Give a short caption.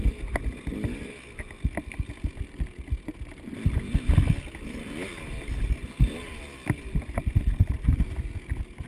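KTM 200 XC two-stroke dirt bike engine revving up and down over rough trail, the pitch rising and falling with the throttle. Frequent loud low thumps run through it.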